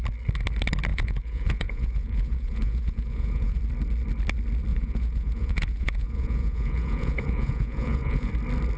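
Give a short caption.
Wind buffeting the microphone of a camera on a moving road bike: a loud, steady low rumble mixed with road and tyre noise and occasional short rattles.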